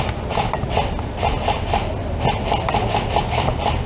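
Scattered gunfire from paintball markers and airsoft guns elsewhere on the field: short, sharp pops at an uneven pace of a few a second, fairly faint, over a low steady rumble.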